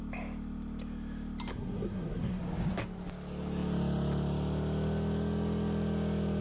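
A microwave keypad beeps and the oven starts with a hum, with a few clicks and a sharp knock about two and a half seconds in. Then the Smarter Tools inverter generator's Yamaha MZ80 engine picks up a little from idle and holds there under the microwave's load.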